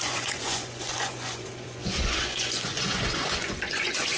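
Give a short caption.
Raw turnip and mustard greens rustling and crackling as a hand presses the leaves down into a stainless steel pot.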